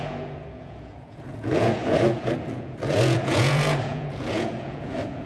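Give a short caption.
Monster truck's supercharged V8 engine revving hard in repeated bursts, the pitch climbing and falling again and again, with a few brief lulls.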